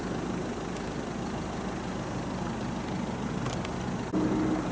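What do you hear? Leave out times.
Firefighting helicopter in flight.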